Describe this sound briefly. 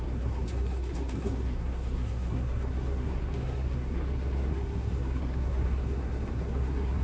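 Zetor 7011 tractor's four-cylinder diesel engine running under way, heard from inside the cab.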